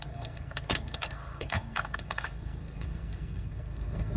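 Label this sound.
car tyre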